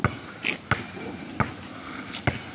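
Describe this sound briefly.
A basketball dribbled on an asphalt driveway.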